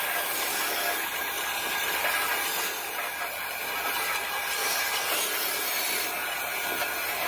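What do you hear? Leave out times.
A wire wheel on a bench grinder brushing rust off a steel sword blade held against it: a steady scraping hiss over a constant tone from the motor.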